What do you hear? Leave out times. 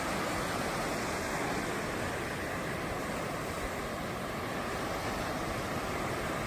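Sea surf breaking and washing up a sandy beach.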